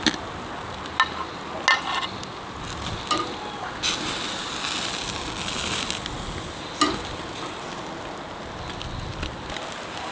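Metal tongs clicking sharply as grilled bell peppers are lifted off a charcoal grill onto a clay plate, the two loudest clicks about a second in. Grilled food sizzles softly on the grill, a little louder in the middle.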